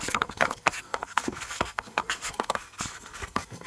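Fingers working at the hard plastic trim under a Nissan Leaf's glove box: a busy, irregular run of small scrapes, rubs and clicks of skin and nails against plastic.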